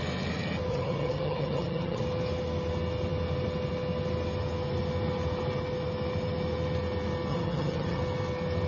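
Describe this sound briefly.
A Case compact track loader's diesel engine runs steadily as its hydraulic brush cutter mows tall grass.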